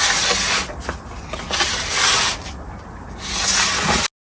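Plastic wax scraper dragged along a snowboard base in repeated long strokes, about one a second, scraping off cooled, flaking excess wax. The scraping breaks off abruptly near the end.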